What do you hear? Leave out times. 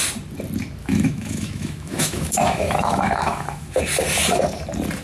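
English bulldog making growling noises in irregular short bursts while playing with rubber chew toys in its mouth.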